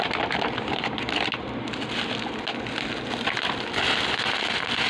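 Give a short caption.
Clear plastic packaging crinkling and crackling as it is handled and opened, with dense sharp crackles throughout.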